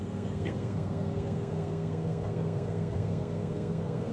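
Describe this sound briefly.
A vehicle's engine and road noise heard from inside the cab of a moving RV, a loud steady drone with a low hum.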